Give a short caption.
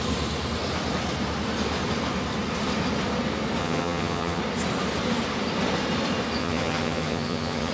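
Container freight train's wagons rolling past on the rails: a steady rumble with clattering wheels and some wheel squeal.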